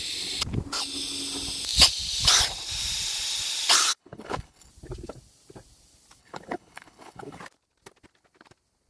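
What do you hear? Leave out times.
Carbon dioxide hissing from a hose nozzle held against a core box of sodium silicate sand, gassing the core to harden it.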